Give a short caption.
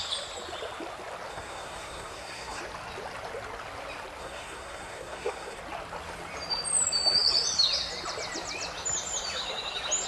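Birds chirping over the steady hiss of running water: four short bursts of high chirps.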